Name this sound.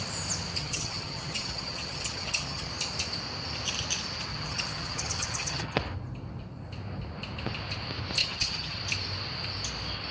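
insects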